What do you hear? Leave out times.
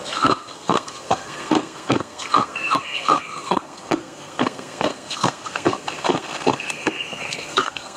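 Hard ice being chewed close to a lapel microphone.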